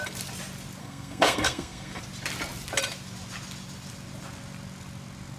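An excavator's diesel engine running steadily during a concrete bridge demolition, with a few clanks and crashes of broken concrete. The loudest crash comes about a second in.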